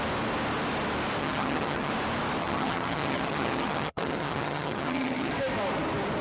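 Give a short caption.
Loud, steady rush of churning and splashing water in a studio water tank worked up to look like a storm at sea.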